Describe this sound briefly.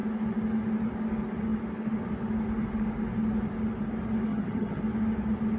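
A steady low hum at one constant pitch over a low rumble.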